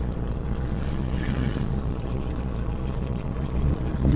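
Boat engine idling steadily under wind and water noise, with a brief louder burst of noise about four seconds in.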